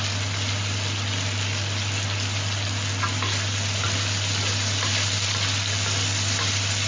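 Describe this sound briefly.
Onions, tomatoes, chilies and red bell peppers sizzling in hot oil in a stainless steel wok while being stirred with a wooden spatula, with a few sharp knocks of the spatula against the metal.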